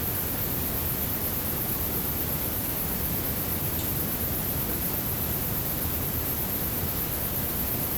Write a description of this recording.
Opening the WLD2014 in a wonderful place Tierra del Trigo, north of the island of Tenerife, In the pines and in the village.